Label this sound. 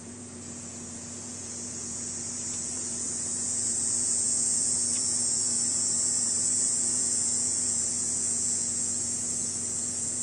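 insects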